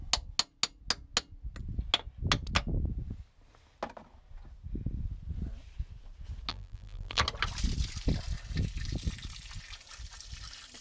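Quick series of metallic hammer strikes on the old water pump of a BMW E36 M3, knocking it loose from the block. From about seven and a half seconds in, coolant gushes and trickles out as the pump comes free.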